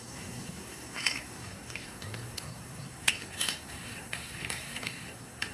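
A few scattered light metallic clicks and clinks from a Stihl leaf-blower engine's crankshaft assembly, its crank, connecting rod and piston being turned and rocked by hand to check the bearings for play.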